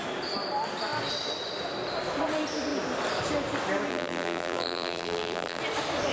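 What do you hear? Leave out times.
Table tennis rally: the celluloid ball clicking back and forth off bats and table, echoing in a large hall, with voices in the background.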